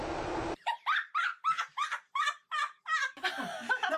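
Steady rumble with a hum inside a moving subway train car that cuts off suddenly, then a person's rapid rhythmic laugh of about nine short high bursts, some four a second, lasting a little over two seconds.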